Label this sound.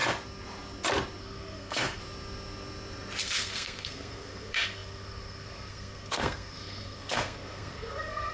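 clicks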